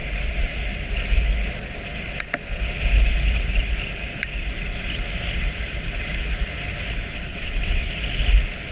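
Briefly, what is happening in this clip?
Dog sled gliding over a packed snow trail: a steady hiss of the runners on snow over a low rumble.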